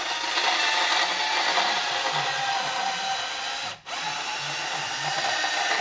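Portable band saw running as it cuts through a metal radiator coolant pipe, the blade grinding on the metal. The saw stops for a moment about three and a half seconds in, then runs again.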